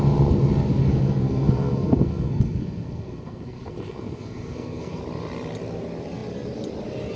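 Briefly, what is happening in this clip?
Several Ohvale mini racing motorcycles, with small four-stroke single-cylinder engines, running at race speed on track.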